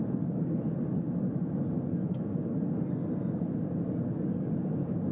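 Steady in-flight cabin noise inside an Airbus A330-200 airliner: an even, unbroken noise weighted low, with a faint steady hum. A small click sounds about two seconds in.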